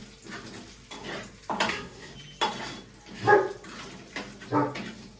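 Metal spatula knocking and scraping against a frying pan and a steel plate as pieces of fried fish are lifted out, with four or five short sharp clinks.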